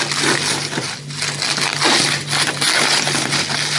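Clear plastic stretch wrap crinkling and rustling in irregular handfuls as it is pulled and peeled off a rolled throw blanket.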